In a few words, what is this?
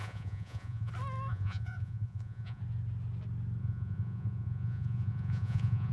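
goose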